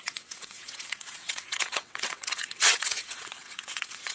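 Crinkly wrapper being crumpled and peeled open by hand: a run of quick crackles, with one loud crackle about three seconds in.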